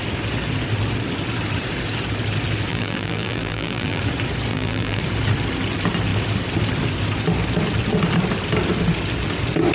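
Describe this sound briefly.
Minced meat sizzling steadily in a frying pan as it is stirred with a wooden spoon. A few sharp knocks against the cookware cut through the sizzle.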